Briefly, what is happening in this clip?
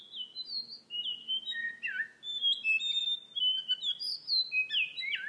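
Blue whistling thrush singing: a long run of varied, clear whistled phrases, the notes sliding up and down, with short pauses between phrases.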